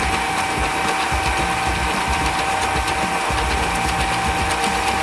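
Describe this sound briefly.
Homemade electric power hacksaw running with a steady whine, its reciprocating blade sawing through a metal tube.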